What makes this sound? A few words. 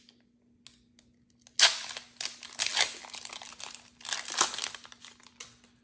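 foil wrapper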